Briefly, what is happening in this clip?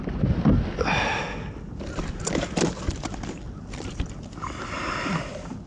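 Knocks and bumps on a plastic fishing kayak.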